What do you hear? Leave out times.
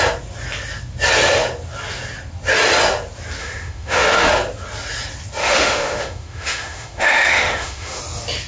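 Heavy, rhythmic breathing of a man doing burpees.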